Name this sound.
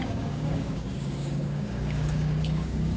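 spoon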